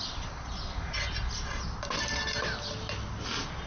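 Metal tongs scraping and clinking against a steel frying pan while pushing a pat of butter around it, with a short ringing stretch of metal on metal about two seconds in. Small birds chirp in the background.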